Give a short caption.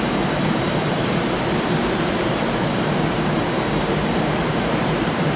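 Steady, even rushing noise at a constant level with no distinct events, the kind heard on a windy high-rise balcony or from distant surf.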